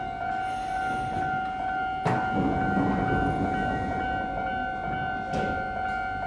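Steady high-pitched electrical whine from a Toei Asakusa Line 5300 series train standing at the platform, over a low rumble, with two sharp knocks, one about two seconds in and one near the end.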